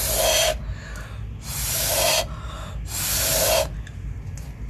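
Breath blown hard through a plastic drinking straw in three long puffs. Each puff swells and then cuts off sharply, pushing wet acrylic pour paint down over the base of an upturned wine glass.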